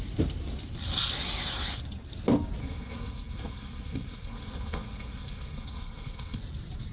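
WD-40 aerosol can sprayed once for about a second, hissing, to oil the fine side of an oilstone, followed by a sharp knock as the can is set down on the wooden bench.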